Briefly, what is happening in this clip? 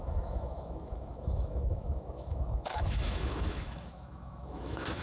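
Single-lens reflex camera in use.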